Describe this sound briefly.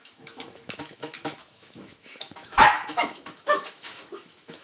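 Puppy barking in short, sharp bursts.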